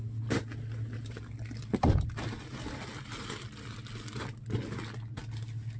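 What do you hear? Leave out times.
Plastic garment bags and paper packing slips crinkling and rustling as they are handled.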